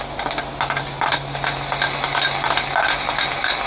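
Chow mein sauce poured from a glass bowl into a hot non-stick stir-fry pan: a scatter of light, irregular clicks and pops over a low steady hum.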